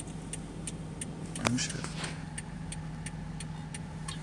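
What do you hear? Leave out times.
Car running, heard from inside the cabin: a steady low engine hum with scattered light clicks and ticks.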